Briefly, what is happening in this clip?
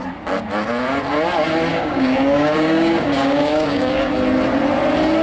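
Two BMW drift cars running in tandem, their engines revving hard up and down as the throttle is worked, with tyres squealing and scrubbing sideways.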